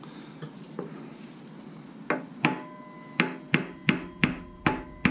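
Hammer tapping a harmonic balancer onto the crankshaft snout of a Jeep 4.0 inline-six. After a few light knocks, steady blows begin about one and a half seconds in, roughly three a second, each with a short metallic ring.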